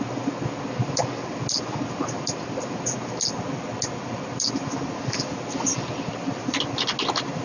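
Computer mouse clicking: single sharp clicks about every half second to second, then a quick flurry of clicks about six and a half seconds in.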